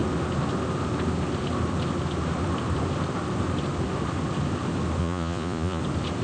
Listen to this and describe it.
Medium room with some light rain outside the window. Minimal EQ applied.